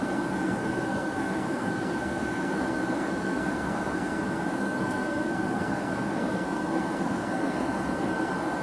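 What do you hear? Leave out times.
Steady cabin noise of a Boeing 767-300ER in cruise: an even rush of engine and airflow noise with a constant high-pitched whine running through it.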